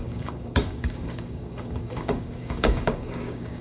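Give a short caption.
Wire potato masher working mashed potatoes in a stainless steel pan, with irregular sharp clinks where the masher knocks the pan, over a steady low hum.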